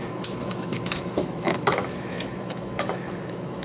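Small plastic parts of an SCX slot car being handled and pressed together by hand: a few sharp clicks and taps scattered through.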